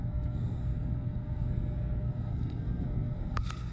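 Fishing boat's engine running steadily with a low rumble, with a few short clicks near the end.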